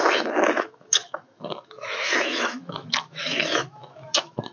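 Close-up mouth sounds of a person eating pomegranate arils straight off the rind: three long slurps as the seeds are sucked off, one at the start, one about two seconds in and one about three and a half seconds in, with short clicks of biting and chewing between them.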